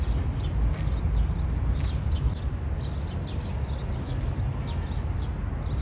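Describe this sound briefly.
Outdoor ambience.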